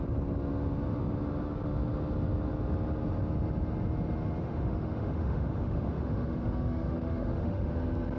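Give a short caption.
2021 Aprilia SX125's single-cylinder four-stroke engine running under way.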